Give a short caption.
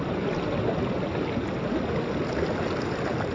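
Shallow, stony river rushing steadily over rocks, with a few small splashes of hands scooping water.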